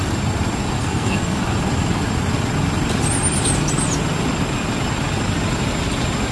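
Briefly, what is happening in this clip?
Steady low background rumble at an even level throughout.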